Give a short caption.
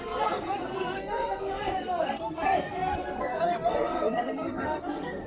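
A crowd of people talking and shouting over one another, many loud voices overlapping at once: a heated argument in a protesting crowd.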